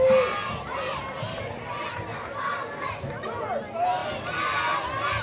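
Youth football crowd shouting and cheering as a play starts, many voices overlapping, with one loud high call about half a second in.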